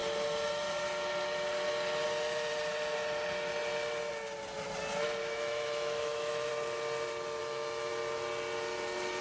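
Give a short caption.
Lima Shay geared steam locomotive's whistle blown in one long chord of several notes, over the passing train's running noise.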